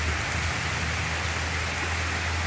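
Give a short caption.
Heavy thunderstorm rain pouring steadily onto trees, leaves and a wooden deck.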